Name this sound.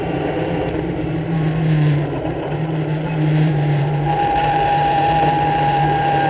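race car engine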